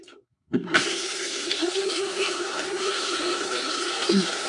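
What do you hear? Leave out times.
Tap water running from a faucet-mounted water filter into a sink.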